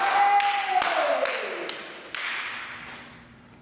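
A man's voice holding one falling, drawn-out note, over a series of sharp taps about two a second that ring on in a large, echoing room.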